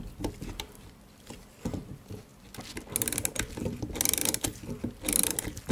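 Brass clock movement's open mainspring being wound with a multi-prong key: the click snaps over the ratchet wheel in short bursts of rapid clicking, about one burst a second from midway on, after a few light handling knocks.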